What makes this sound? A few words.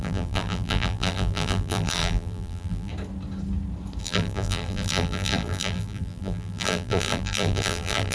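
lock pick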